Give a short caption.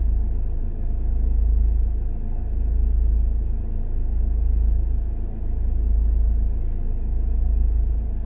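Low, steady rumble of idling vehicle engines in stopped traffic, heard from inside a car.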